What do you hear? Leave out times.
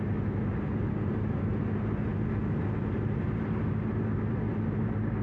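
Steady road and engine noise inside a moving car's cabin at highway speed, a constant low drone.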